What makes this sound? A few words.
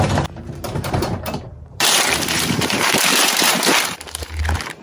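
handling noise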